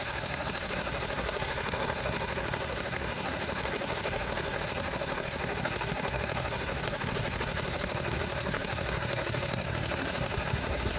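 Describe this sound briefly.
Multi-needle embroidery machine running, its needle stitching fast and evenly through quilted bag fabric in a rapid mechanical patter.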